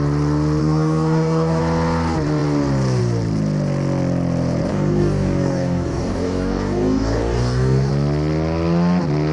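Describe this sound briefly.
Honda CRF450RR's single-cylinder four-stroke engine heard onboard at full racing effort, revving up and dropping back over and over as the rider accelerates through the gears and shuts off for corners.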